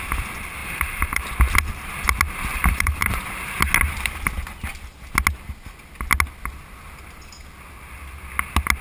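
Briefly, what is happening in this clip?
Mountain bike rolling fast down a rough dirt trail: frequent sharp clatters and knocks as the bike and camera jolt over bumps, over a rushing of wind on the microphone and a deep rumble.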